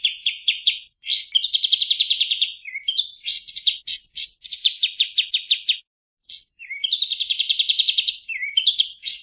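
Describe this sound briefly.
Recorded bird-lure call of the kapas tembak, an Indonesian songbird, in its agitated form.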